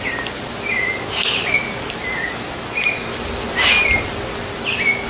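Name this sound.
animal chirps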